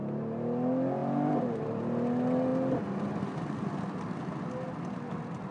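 Mercedes-AMG E43's twin-turbo 3.0-litre V6 accelerating, heard from the cabin with a window down: the engine note climbs, drops at an upshift a little under one and a half seconds in, climbs again and stops about two and a half seconds in when the throttle is lifted, leaving road and wind noise. The exhaust note comes through only faintly.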